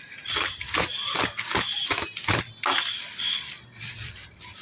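Clear plastic wrapping and bubble wrap crinkling as hands grip and pull at the parcel: a quick, irregular string of sharp crackles, with a few brief high squeaks mixed in.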